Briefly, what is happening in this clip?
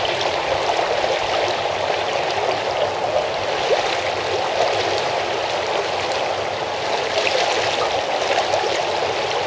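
Water rushing and gurgling steadily, with a dense patter of small splashes like a fast stream.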